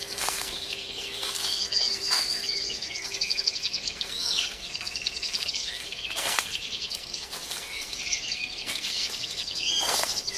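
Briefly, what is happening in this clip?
Tropical forest ambience: many birds chirping and calling over a dense chorus of fast insect trills.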